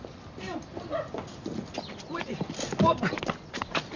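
A man's wordless vocal protests from under a blanket pulled over his head, mixed with a few knocks and scuffs, the loudest about three seconds in.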